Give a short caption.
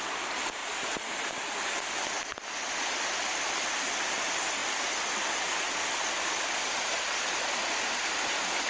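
Shallow stream running over rocks.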